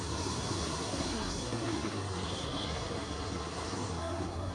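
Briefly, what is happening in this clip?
Steady low rumble of a vehicle.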